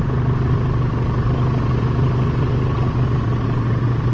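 A boat's outboard engine running steadily in gear at trolling speed, an even low hum.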